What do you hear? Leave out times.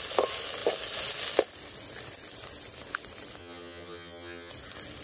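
Garlic cloves and curry leaves sizzling in hot sesame oil in an aluminium kadai.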